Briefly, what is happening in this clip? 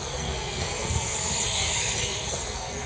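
A CrossCountry High Speed Train rolling slowly past close by, its wheels clicking over the rail joints with a few brief high squeals.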